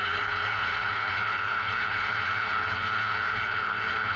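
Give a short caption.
Quadcopter drone's motors and propellers heard from the drone itself while it hovers: a loud, steady multi-pitched whine.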